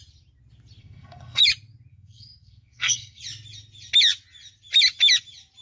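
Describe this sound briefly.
Indian ringneck parakeets calling.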